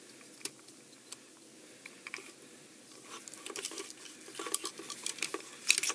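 Hard plastic Transformers Beast Hunters Megatron action figure being handled, its parts giving faint clicks and small rattles: a few single clicks at first, then a busier run of clicks in the second half.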